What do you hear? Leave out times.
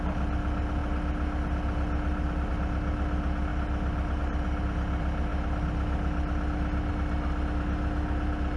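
Diesel engines of asphalt paving machinery running steadily with a continuous low drone and a steady hum.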